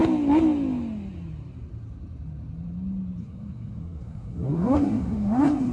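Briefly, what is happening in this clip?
Supercar engines revved in quick blips as the cars pass.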